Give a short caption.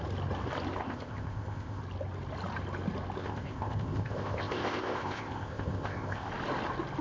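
Small sea waves lapping and trickling among the stones at the shoreline, swelling and ebbing in uneven washes, with a low steady hum underneath.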